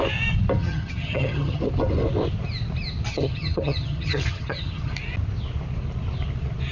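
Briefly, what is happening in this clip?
Wooden spoon knocking and scraping against a clay cooking pot while stirring.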